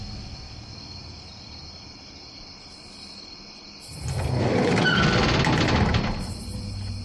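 A door being unbolted and pulled open about four seconds in: a metal bolt scrapes and clicks, with a short squeak, for about two seconds.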